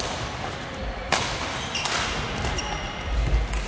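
Badminton play on an indoor court: about four sharp racket hits on the shuttlecock, the loudest about a second in, with thuds of footwork on the court floor and background chatter.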